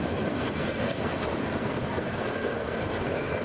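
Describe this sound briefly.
Freight train of tank cars rolling steadily past: a continuous loud rumble and rattle of steel wheels on the rails.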